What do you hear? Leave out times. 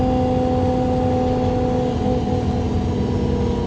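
MAN Lion's City G NG313 CNG articulated bus's gas engine and Voith automatic gearbox running under way, heard from directly above the engine.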